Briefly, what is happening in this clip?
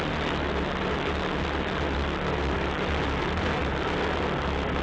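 CFMoto UForce 600 side-by-side under way on a dirt trail.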